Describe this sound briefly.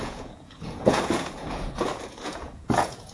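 Footsteps crunching and scraping over rubbish and debris littering the floor: a run of irregular crunches.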